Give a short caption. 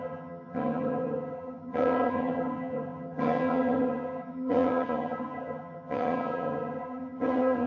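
Gloriosa, the 3,700 kg bronze bell of Bremen Cathedral cast in 1433, swinging and ringing on its own.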